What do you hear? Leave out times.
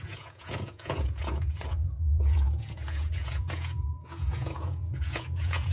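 A spoon scraping and stirring through flour and warm water in a stainless steel bowl, mixing pholourie batter in quick, irregular strokes.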